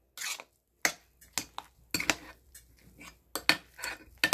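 Kitchen utensil knocking and scraping against a pot or bowl in an irregular string of sharp clinks, the loudest cluster near the end.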